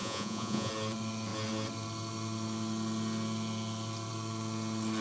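Motor-driven grinding wheel spinning with a steady hum; near the end a steel blade is pressed against the wheel and starts grinding, throwing sparks.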